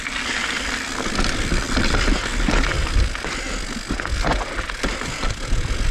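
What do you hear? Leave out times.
Full-suspension mountain bike moving over rough trail: continuous tyre and trail noise with frequent rattles and knocks from the bike over bumps, and a low rumble throughout.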